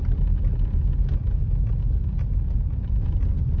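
Steady low rumble of a car driving along a city street, heard from inside its cabin.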